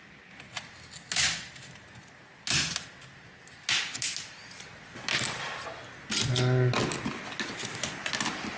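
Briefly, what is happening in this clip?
Plastic trim clips on an HP ENVY x360 15 laptop display clicking and snapping as they are pried loose, more than a dozen sharp clicks at irregular intervals, over the rustle of hands and tools on the panel.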